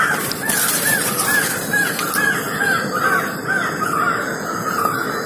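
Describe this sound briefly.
A bird calling over and over in short, arched notes.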